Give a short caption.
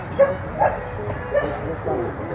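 A dog barking and yipping in several short, sharp calls.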